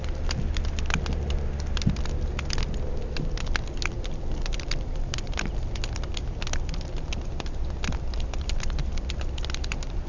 Simpson Lake, Valley Park, Missouri, USA - Simpson Lake Shelter
Water droplets from snow melting on roof of Simpson Lake Shelter. Passing plane.